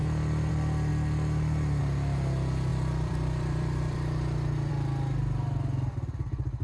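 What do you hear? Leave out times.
Four-wheeler (ATV) engine running steadily as it rides along.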